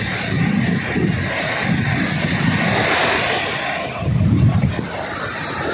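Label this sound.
wind and surf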